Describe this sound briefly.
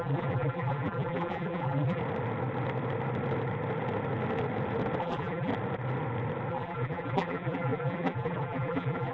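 Engine of the vehicle carrying the camera running steadily at cruising speed, with road and wind noise. The pitch stays even throughout.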